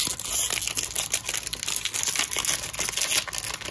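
Foil wrapper of a Pokémon TCG booster pack crinkling and tearing as it is pulled open by hand: a dense run of fine crackles.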